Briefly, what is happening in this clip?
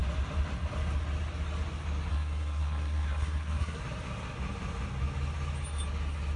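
An engine running steadily with a low rumble.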